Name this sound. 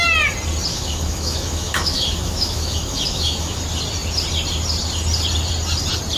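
birds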